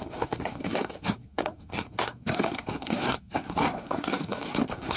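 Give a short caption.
Clear plastic packaging rustling and crinkling as small lidded plastic clay tubs are pulled out of their display box and stacked. Irregular clicks and knocks of plastic on plastic run throughout.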